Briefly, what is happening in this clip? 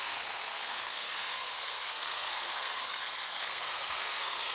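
Loud, steady rushing hiss with no clear pitch.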